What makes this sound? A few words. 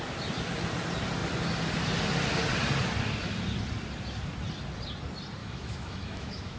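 street traffic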